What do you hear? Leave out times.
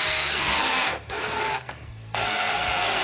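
Cordless drill/driver running screws into a 3D-printed plastic gearbox housing, in four short whirring bursts.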